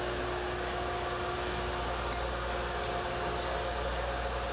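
Steady mechanical hum of an electric train's on-board equipment, with a constant low tone that drops out about two seconds in and a higher tone that carries on.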